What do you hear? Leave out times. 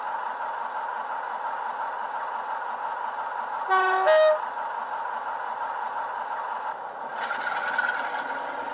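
Sound decoder in a Bachmann Class 47 model, playing the SWD Class 47 sound file through two small megabass speakers: the diesel engine idling.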